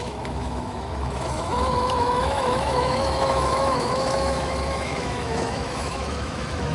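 Electric motor and gear whine of a 1/10-scale RC rock crawler crawling slowly over rocks, a steady pitch that gets louder from about one and a half seconds in and eases off past the middle.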